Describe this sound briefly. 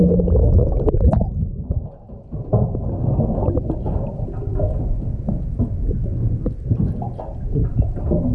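Underwater water noise picked up by a submerged camera: a dull, muffled, continuous rumble and gurgle, with scattered small clicks.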